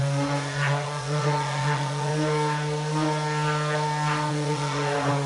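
Einhell TE-OS 1320 triangular detail sander running steadily with its pad working on a wooden board: an even electric motor hum.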